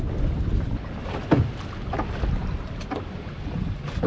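Wind rumbling on the microphone aboard a small fishing boat, a steady low noise with a few short knocks.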